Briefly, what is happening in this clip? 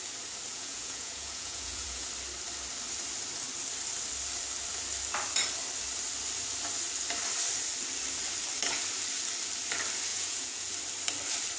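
Boiled foxtail millet (kaun) rice and vegetables frying in a hot nonstick pan while being stirred with a wooden spatula.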